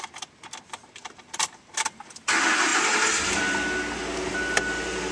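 A few faint clicks and rustles, then the 2009 Ford F-150's 5.4-litre V8 starts suddenly about two and a half seconds in and settles into a steady idle. A short high beep repeats about once a second over the idle.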